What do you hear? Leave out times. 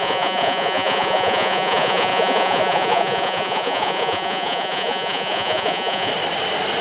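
Tohoku Shinkansen train (an E6 Super Komachi coupled to an E5 Hayabusa) rolling slowly into the station on curved track.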